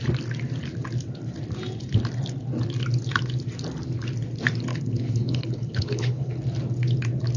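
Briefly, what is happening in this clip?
Hands squishing and kneading raw chicken pieces in a yogurt and spice marinade in a glass bowl: irregular wet squelches and small clicks, over a steady low hum.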